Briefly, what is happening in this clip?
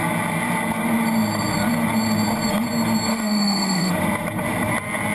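Citroën Saxo VTS rally car's four-cylinder engine heard from inside the cabin, revving hard with its pitch climbing and dropping again and again at the gear changes, over loud road and tyre noise.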